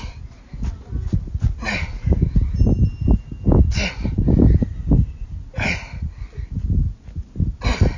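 A man breathing hard through push-ups with a child on his back: a sharp exhale about every two seconds, over irregular low rumbling on the microphone.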